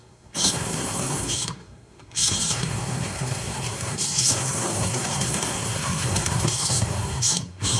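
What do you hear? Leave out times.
Small electric gear motors of a TECHING DM518 metal robot kit driving its steel chain tracks, a mechanical whirring and clattering that stops and starts again many times as it is steered.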